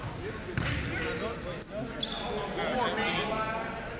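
Basketball bouncing and knocking on a hardwood gym floor, with a few sharp knocks in the first half and several brief high squeaks, in a large echoing gym with voices chattering in the background.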